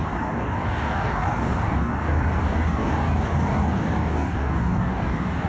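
Steady road traffic noise from cars driving through a busy signalized intersection, a continuous rumble with no single event standing out.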